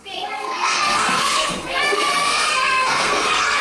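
A group of young children's voices calling out together, loud from about a second in.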